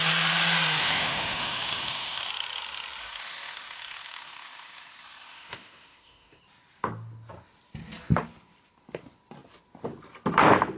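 A power saw winding down after a cut in wood, its hum falling in pitch and fading away over several seconds. Then a scatter of separate knocks and clatters, the loudest about ten and a half seconds in.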